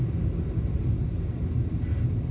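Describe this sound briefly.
Steady engine and road rumble inside a Changan car's cabin while driving.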